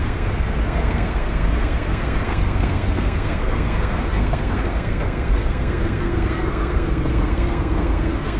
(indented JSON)
{
  "title": "JiangNing Park, Taipei City - Morning in the park",
  "date": "2014-02-27 07:31:00",
  "description": "Morning in the park, Traffic Sound, Environmental sounds, Birdsong\nBinaural recordings",
  "latitude": "25.06",
  "longitude": "121.54",
  "timezone": "Asia/Taipei"
}